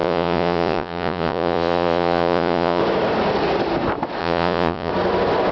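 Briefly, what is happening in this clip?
Scania R620's V8 diesel engine running steadily as the truck drives along, heard from outside the cab with wind on the microphone.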